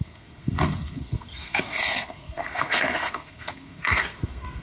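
Handling noise: a few light knocks and clicks with a short rustle as a small plastic power bank and an open cardboard box are moved and set down on a hard floor. The sharpest click comes about three seconds in.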